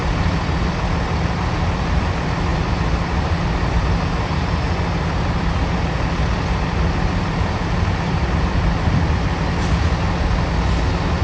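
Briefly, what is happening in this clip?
Steady low rumble of an LNER Azuma high-speed train moving slowly along the platform.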